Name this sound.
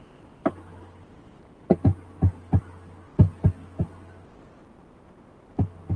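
knock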